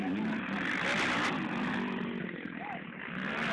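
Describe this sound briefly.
Motocross motorcycle engines revving, their pitch rising and falling as the bikes accelerate and shift.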